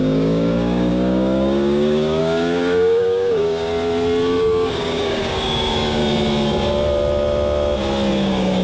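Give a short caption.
Yamaha R1 sportbike's inline-four engine heard from onboard at racing speed, its pitch rising as it accelerates through the gears and dropping at each shift.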